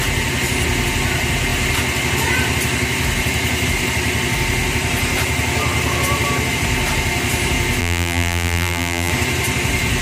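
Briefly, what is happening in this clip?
Steady mechanical hum that does not change in level.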